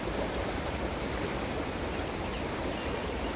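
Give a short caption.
A creek running fast, a steady rush of water.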